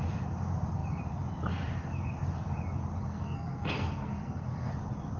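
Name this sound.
outdoor ambience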